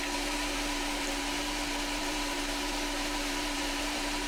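Steady hiss and whir of Manchurian balls deep-frying in hot oil on an induction cooktop, with a constant electrical hum underneath.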